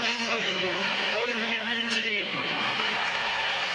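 Audience applauding, with a man's voice talking over it.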